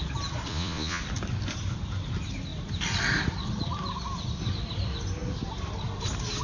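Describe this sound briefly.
Chickens clucking.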